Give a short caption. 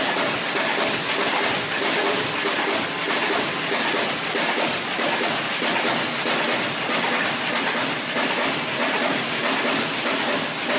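Sheet-fed creasing machine with high-pile feeder and Heidelberg Ti 56 buckle folder running in production, feeding and creasing sheets inline. It makes a steady hiss of air over a regular mechanical clatter that beats evenly throughout.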